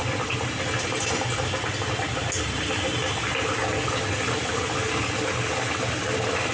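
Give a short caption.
Chandrakala samosas deep-frying in medium-hot refined oil in an iron kadhai: a steady bubbling sizzle, with a few light clicks scattered through it.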